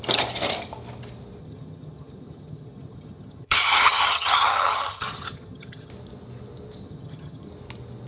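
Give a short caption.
Green silicone spatula stirring wet white glue slime in a glass bowl.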